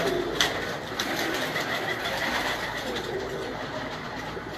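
Domestic pigeons cooing, low wavering coos overlapping one another, with a short flutter of wings about half a second in.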